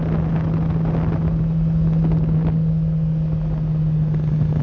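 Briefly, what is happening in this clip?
Sport motorcycle engine running at a steady cruising speed, one constant drone, with wind rushing over the microphone.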